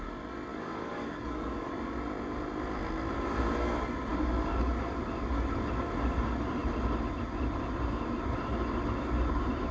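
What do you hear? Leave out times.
Sport motorcycle being ridden, heard from a camera mounted on the bike: the engine runs under steady riding load.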